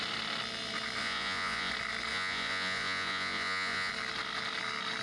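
Power Macintosh 7300 running just after power-on, its Quantum Fireball hard drive spinning and working with a steady whir and hum, as the machine boots from the drive.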